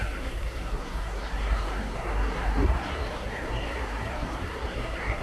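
Outdoor ambience dominated by wind buffeting the microphone, a steady low rumble that cuts off abruptly near the end. A short animal bleat sounds right at the start, and a few faint bird chirps come about three and a half to four and a half seconds in.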